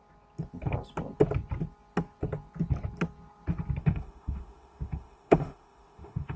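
Computer keyboard being typed on: an irregular run of keystrokes, each a short click with a dull thud, one of the loudest near the end.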